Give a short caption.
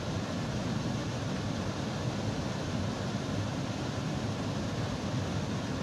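Burney Falls, a tall waterfall pouring in several streams into its plunge pool, makes a steady, unbroken rush of falling water.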